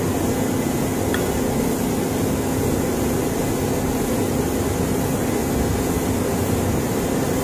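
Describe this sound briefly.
Wheel loader's diesel engine running steadily with a constant low hum.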